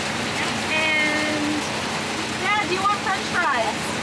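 Heavy rain falling steadily, a continuous hiss. Voices speak briefly, with one held voiced sound about a second in and some talk about three seconds in.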